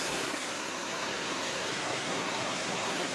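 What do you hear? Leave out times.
Steady rush of running, splashing water.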